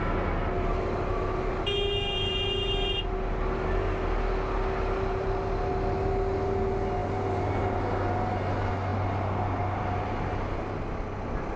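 Motorcycle horn sounding once for about a second and a half, a warning to the vehicle ahead before overtaking between two vehicles. It sounds over steady road and wind noise from the moving bike and a droning tone from nearby traffic.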